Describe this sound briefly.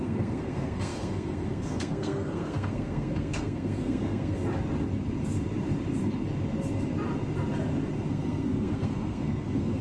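Passenger train coach running, heard from inside: a steady low rumble with scattered clicks and knocks from the wheels and coach.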